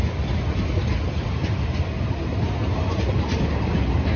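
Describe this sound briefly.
Freight wagons of a train, container and empty flat wagons, rolling past close by on steel wheels: a steady, loud, low rumble of wheels on the rails.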